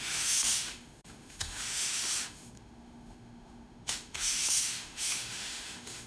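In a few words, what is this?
foil wrapper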